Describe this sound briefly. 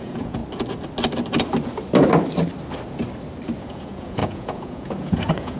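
Light, irregular metal clicks and clinks of a 10 mm wrench loosening the clamp nut on a car battery's negative terminal.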